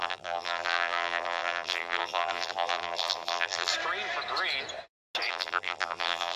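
Basketball game sound in an arena: voices and crowd noise, with a basketball bouncing on the hardwood court. The sound drops out completely for a moment about five seconds in.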